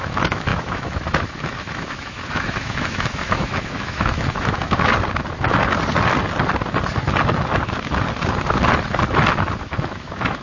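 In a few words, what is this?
storm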